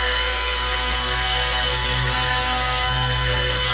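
Handheld stick blender running with a steady motor hum, its head submerged in a stainless steel bowl, blending melted oils into goat's milk and water to emulsify a lotion.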